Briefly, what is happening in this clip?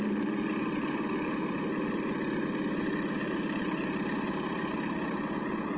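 Several vintage tractor engines running as a line of tractors drives slowly past.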